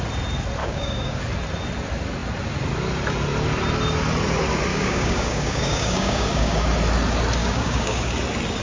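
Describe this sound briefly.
Street traffic.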